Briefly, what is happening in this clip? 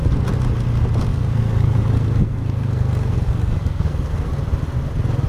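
Motorcycle engine running steadily at town cruising speed, heard on board the bike, its note rising and falling a little with the throttle, over wind and road noise.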